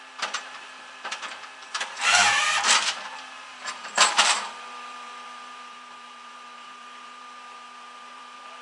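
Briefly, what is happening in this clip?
Metal clicking and rattling as a tie-down is fastened at a car's rear wheel on a flatbed tow truck: scattered clicks.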